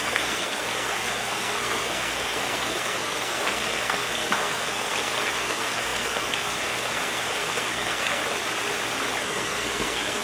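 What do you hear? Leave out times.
Water gushing from an inlet pipe and splashing into a shrimp culture tank: a steady rushing splash that holds even throughout.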